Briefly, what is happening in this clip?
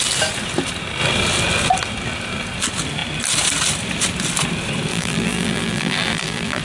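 A knife cutting and carving green bamboo: scattered clicks and scraping.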